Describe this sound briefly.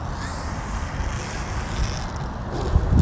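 Wind rumbling on the microphone, with the faint high whine of the E-flite Air Tractor 1.5m's electric motor and propeller changing pitch as the model comes in to land.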